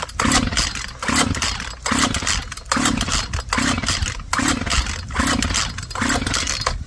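Poulan two-stroke chainsaw being pull-started over and over, about nine rapid pulls of the recoil starter cord at a little under one a second. Each pull drags the engine through its compression, but it never catches: the saw will not start after its intake gasket and fuel line work.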